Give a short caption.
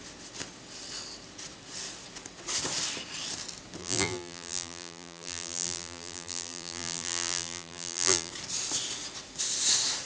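Paper photo prints rustling and sliding as they are handled, in short repeated bursts.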